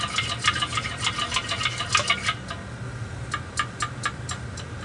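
Spoon stirring sugar into a mug of tea, clinking against the inside about seven or eight times a second for about two and a half seconds, then a handful of slower single clinks before the spoon comes out.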